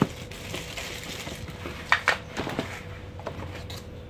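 Packaging being handled: a plastic bag crinkling and molded paper-pulp inserts knocking and scraping, in a few short crackles, the sharpest just after the start and about two seconds in.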